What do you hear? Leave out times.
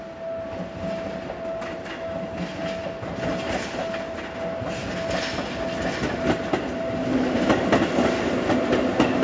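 Electric commuter train on the Seibu Ikebukuro Line running past close by, wheels clacking over the rail joints.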